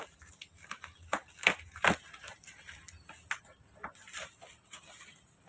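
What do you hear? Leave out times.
Packing tape and plastic wrapping on a parcel being picked at and pulled loose.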